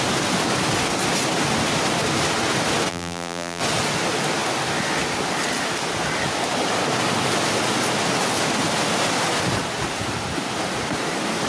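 Steady rushing of sea surf and wind on the microphone, easing slightly about nine and a half seconds in, with a few faint taps of a chef's knife slicing onions on a plastic cutting board.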